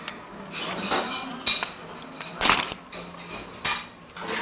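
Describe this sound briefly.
Handling noise close to the microphone: about five short knocks, clinks and rustles as a plastic Easter bucket of wrapped candy is moved about.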